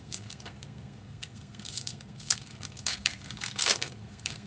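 Trading-card pack wrappers crinkling and rustling as they are handled, in scattered short crackles, the loudest just before four seconds in.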